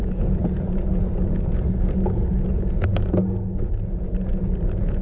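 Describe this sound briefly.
Cyclocross bike ridden fast over rough ground.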